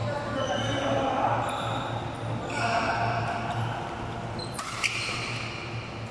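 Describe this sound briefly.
Badminton rally in a large echoing hall.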